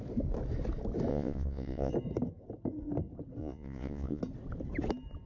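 Several sharp knocks and rattles of gear being handled on a plastic fishing kayak, over steady wind and water noise.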